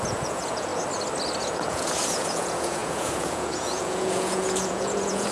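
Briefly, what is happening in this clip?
Outdoor ambience in overgrown grassland: scattered faint high chirping from insects over a steady background hiss.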